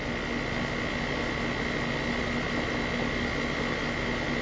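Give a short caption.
Air-conditioner condensing unit running during a manual pump-down, its compressor and condenser fan giving a steady hum with a constant high whine while the contactor is held in by hand.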